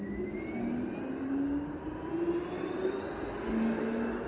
Sound effects > Vehicles
A tram accelerated from stop position on an almost-winter day. The sound was recorded in Hervanta, Tampere, using the built-in microphone of the Samsung Galaxy S21 FE. No special grea was used besides that; the recorder just simply tried his best to prevent noise. The sound was recorded to be used as a sample for a binary audio classification project.